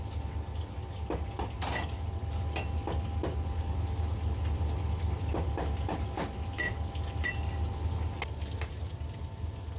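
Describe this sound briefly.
Scattered knocks of a cleaver on a wooden chopping block and clinks of metal bowls and utensils, over a steady low hum.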